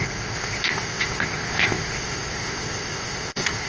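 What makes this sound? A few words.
handling clicks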